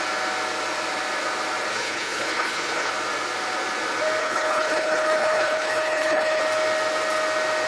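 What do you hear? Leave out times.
Stepper motors of an xTool D1 laser engraver whining as the laser head travels the long sides of a large square frame.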